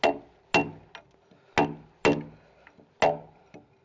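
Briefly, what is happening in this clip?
Wood chisel being driven into a log with blows from the back of an axe, cutting the cog of a Scandinavian saddle-notch corner joint: sharp knocks with a metallic clink.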